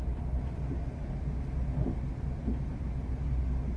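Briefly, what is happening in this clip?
Steady low rumble of a Class 350 Desiro electric multiple unit running along the line, heard from inside the passenger carriage.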